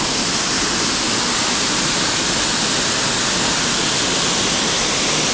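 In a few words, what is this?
waterfall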